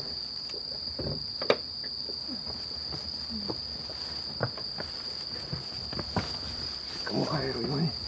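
Crickets trilling in one steady, unbroken high note. A few sharp knocks sound over it, the loudest about one and a half seconds in, and a brief voice comes in near the end.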